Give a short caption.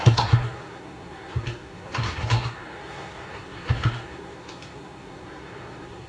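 Typing on a computer keyboard in bursts of keystrokes.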